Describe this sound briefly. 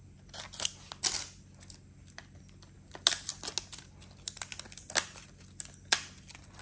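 Cellophane shrink-wrap being picked at, torn and peeled off a plastic cassette case.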